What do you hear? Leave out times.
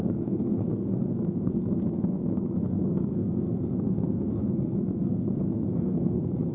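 Cabin noise inside a Boeing 737-800 during takeoff: its CFM56-7B turbofan engines at takeoff thrust, heard through the fuselage as a steady, deep rumble, as the jet leaves the runway and climbs.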